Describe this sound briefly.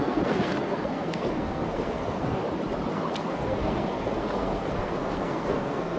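Shallow mountain stream running over stones.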